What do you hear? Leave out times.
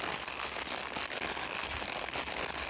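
A horse walking on an asphalt road, its hooves clopping on the pavement amid a steady crackly noise.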